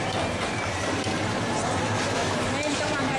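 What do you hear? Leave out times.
Indistinct voices and murmur of spectators around a bullring, with a few faint sharp clicks; no single loud event.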